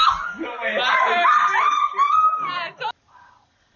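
People screaming and shrieking at a falling Jenga tower, high and loud for about three seconds, then cutting off suddenly.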